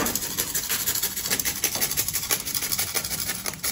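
A tonka bean grated on a fine grater over the tiramisu cream: faint, quick, irregular scratching strokes.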